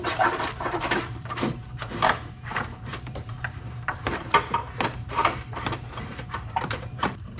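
Irregular rustling, scraping and clicking as a trunk and fuel-door release cable and the plastic interior trim are handled while the cable is fed back along the car's floor, over a steady low hum.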